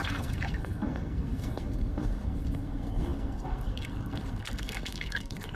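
Water poured from a mug over a rooftop edge, faint dripping and splashing with a low steady background, the drips growing more frequent near the end.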